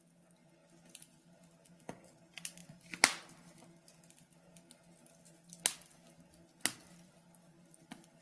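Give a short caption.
Log fire in a fireplace crackling.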